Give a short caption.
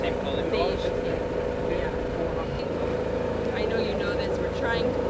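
Steady mechanical hum, with faint, indistinct conversation over it.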